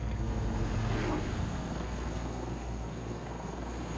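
Eurocopter Tiger attack helicopter flying low, its rotor and turbine engines running steadily and loud.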